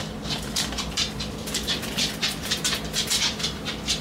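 Small steel needle roller bearings clicking against one another and against fingertips as they are picked through and handled, an irregular run of light, sharp clicks, about four or five a second.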